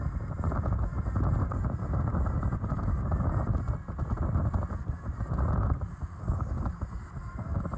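Speedboat running fast over open sea: engine noise mixed with heavy wind buffeting the microphone, a loud rough rumble that swells and dips.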